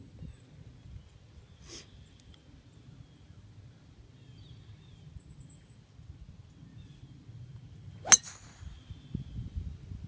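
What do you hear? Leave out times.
A golf club striking a ball on a tee shot.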